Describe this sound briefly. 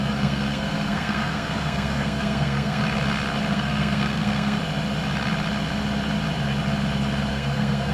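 Single-engine light aircraft's piston engine and propeller in cruise flight, heard inside the cabin as a loud, steady drone.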